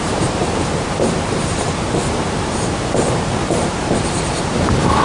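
Marker writing on a whiteboard: faint, irregular scratching strokes and light taps as a formula is written out.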